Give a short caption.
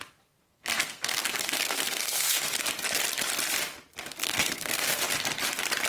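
Plastic instant-ramen packet (2x Spicy Hot Chicken Flavor Ramen) crinkling loudly in bursts as hands open it.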